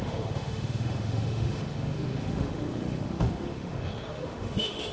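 Outdoor ambience of background voices over a steady low rumble, with a few light knocks and a short high-pitched beep about four and a half seconds in.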